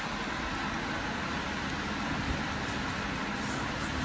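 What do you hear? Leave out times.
Steady background road-traffic noise.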